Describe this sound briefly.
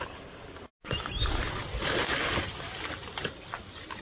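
Birds chirping over faint outdoor noise.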